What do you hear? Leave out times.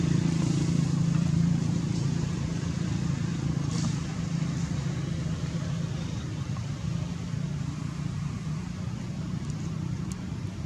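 Low, steady rumble of distant motor traffic that slowly fades, with a few faint high clicks over it.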